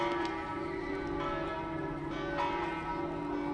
Venise, Italie - bells of san marco place
Piazza San Marco, Venice, Italy, 10 August 2011